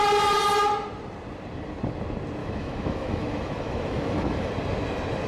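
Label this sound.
passing train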